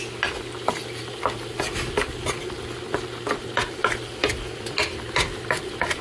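Wooden spatula stirring fish and leafy greens in a black frying pan: sharp, irregular taps and scrapes of wood on the pan, coming faster in the second half.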